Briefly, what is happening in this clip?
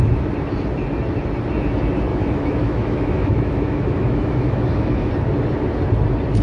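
Steady low rumble of a car's tyres and engine at highway speed, heard from inside the cabin.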